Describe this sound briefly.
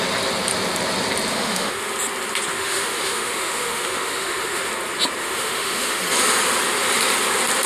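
Honeybees buzzing in a steady hum from an opened hive.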